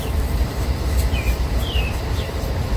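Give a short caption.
A songbird calling.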